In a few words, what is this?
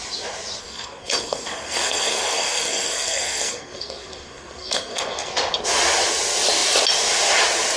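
pliers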